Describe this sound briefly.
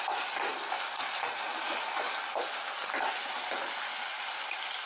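Meat frying in a saucepan, sizzling steadily while a wooden spatula stirs and scrapes it, with many sharp clicks and scrapes.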